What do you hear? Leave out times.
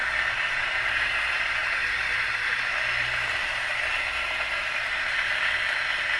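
Option-O P64 electric coffee grinder running.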